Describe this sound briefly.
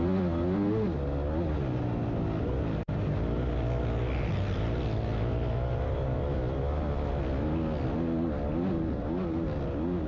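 Dirt bike engine heard from on board while riding a sand track, revving up and down with gear changes.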